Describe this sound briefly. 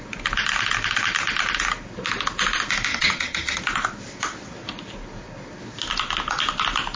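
Fast, continuous typing on a custom Arisu-layout (Elis) mechanical keyboard: Durock POM switches lubed with Krytox 205g0, mounted in an FR4 plate inside a stacked acrylic case, with PBT keycaps.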